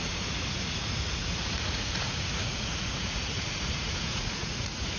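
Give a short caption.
Steak frying in a hot clay pan over a campfire.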